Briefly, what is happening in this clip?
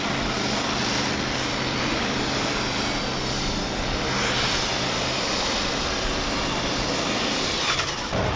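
A super stock diesel pulling tractor's engine running hard under full load as it pulls the weight sled.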